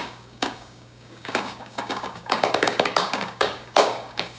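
Small plastic lip balm tubes clicking and tapping against one another and their case as a hand sorts through them, with a sharper click a little after three and a half seconds in.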